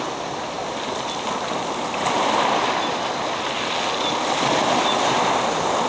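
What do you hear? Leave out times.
Sea waves breaking and washing up a pebble beach.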